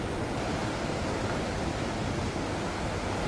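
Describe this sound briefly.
Heavy whitewater of a large waterfall and its rapids rushing close by: a steady, dense noise that covers every pitch and does not change.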